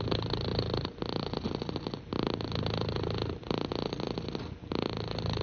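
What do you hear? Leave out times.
Orange-and-white kitten purring steadily while being stroked, a sign of contentment.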